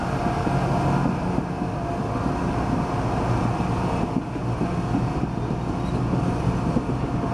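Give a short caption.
Vintage streamlined passenger cars rolling slowly past on the rails, the wheels rumbling over the track with a steady high squeal.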